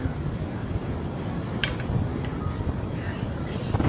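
Steady low background rumble, with two faint light clicks about two seconds in as chopsticks touch the glass plate and sauce bowl.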